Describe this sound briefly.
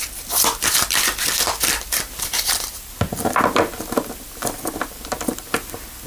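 A deck of oracle cards being shuffled by hand.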